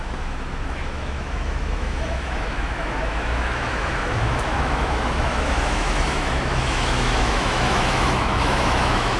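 Street traffic: a steady low rumble of cars, with a vehicle passing by that swells in the middle and fades near the end.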